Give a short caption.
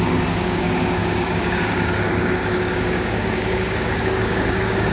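Tractor-driven thresher running steadily while threshing fenugreek: the diesel tractor engine runs under load and the threshing machine churns along with it.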